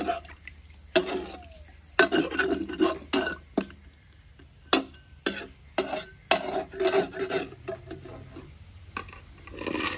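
Metal spatula scraping and clanking against the metal bowl of an electric frying pot in a series of short, irregular strokes as noodles are turned in hot oil, with the oil sizzling underneath.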